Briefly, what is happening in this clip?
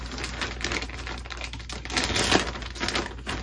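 Plastic mailer bag and wrapping crinkling and rustling as a package is handled and unwrapped, in irregular bursts.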